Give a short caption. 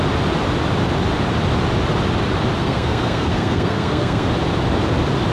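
Ocean surf breaking on the beach: a steady roar of waves with wind, strongest in the low end and without let-up.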